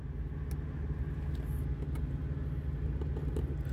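A steady low mechanical hum, with a few faint light clicks as a plastic fork picks and tears at plastic wrapping.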